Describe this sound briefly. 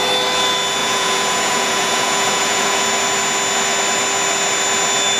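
Homemade MDF CNC router running as its spindle bit mills a part out of MDF: a steady whine over a hiss.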